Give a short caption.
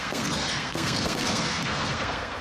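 Aerial firework shells bursting overhead: four sudden loud bangs.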